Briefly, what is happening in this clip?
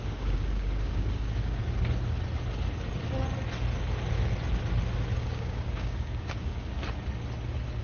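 Steady low rumble under a hiss of outdoor noise, with a few short clicks.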